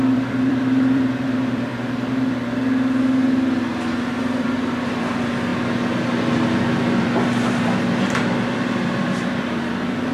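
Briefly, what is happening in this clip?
A steady low mechanical hum, like a running fan or air-conditioning unit, with a few faint clicks.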